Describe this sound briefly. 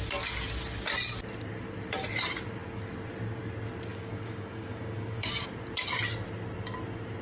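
Metal spatula scraping and knocking against a metal wok as shrimp are stir-fried, over a steady sizzle.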